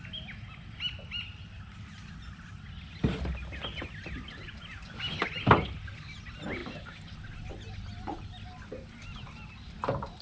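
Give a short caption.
Birds calling now and then, over a low steady rumble, broken by scattered knocks and clunks on an aluminium dinghy's hull as the angler moves and handles his gear.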